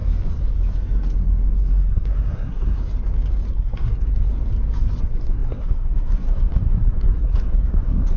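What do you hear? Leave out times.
Intercity coach running, heard from inside the passenger cabin: a steady low engine and road rumble.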